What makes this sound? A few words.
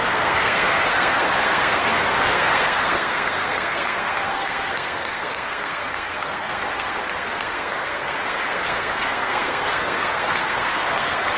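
applause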